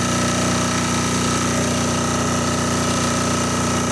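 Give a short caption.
Air-cooled diesel generator engine running steadily under load, with its diesel clatter.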